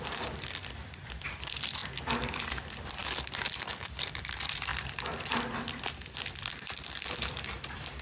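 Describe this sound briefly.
Thin clear plastic bag crinkling and tearing in the hands as a small accessory is unwrapped, in short irregular bursts.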